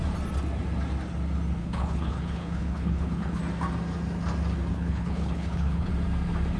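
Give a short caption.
Shantui DH17 bulldozer's diesel engine running steadily, a constant low drone that holds its pitch throughout.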